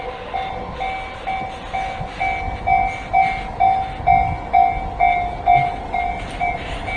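Japanese railway level-crossing alarm ringing its repeated two-pitch ding at about two strikes a second, with a low rumble underneath. It is loudest in the middle and drops off near the end.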